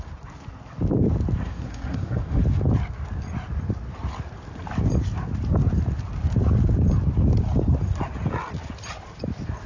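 A pack of dogs, a Great Pyrenees and husky-type dogs among them, play-fighting, with irregular low growls in short bursts and a busier run of growling in the second half.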